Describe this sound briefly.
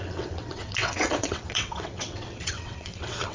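Close-miked eating sounds: irregular crunchy bites and chewing of fried carp eaten by hand.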